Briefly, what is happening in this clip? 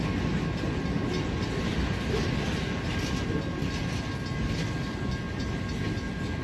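A string of empty flatcars on a freight train rolling past: a steady rumble and rattle of steel wheels on rail.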